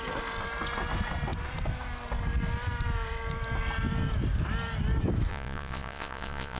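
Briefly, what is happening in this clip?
A radio-controlled HPI nitro truck's small two-stroke glow-fuel engine. It opens with several quick throttle blips that rise and fall.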